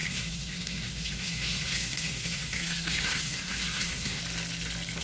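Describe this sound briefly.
Chicken drumsticks shallow-frying in hot oil in a pan: a steady crackling sizzle, with a few light clicks along the way.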